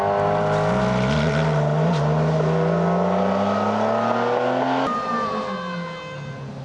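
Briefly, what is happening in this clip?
Rally cars' engines revving hard and changing gear one car after another, with the revs rising and dropping again and again and abrupt changes where one car gives way to the next. Early on it is a Lamborghini Huracán Performante's V10.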